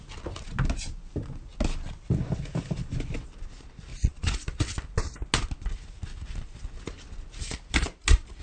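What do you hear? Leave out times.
A deck of oracle cards being shuffled and handled by hand, with irregular quick flicks and taps.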